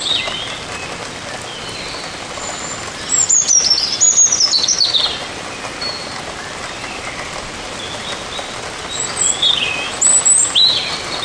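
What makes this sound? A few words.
bird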